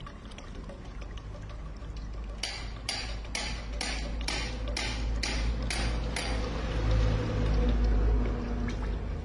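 Oil press running with a steady low rumble, and a run of about nine sharp knocks, about two a second, from about two and a half seconds in to about seven. A thin stream of oil runs into a steel pot.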